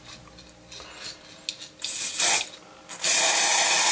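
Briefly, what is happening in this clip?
Aerosol spray-paint can spraying in hissing bursts: a short spurt.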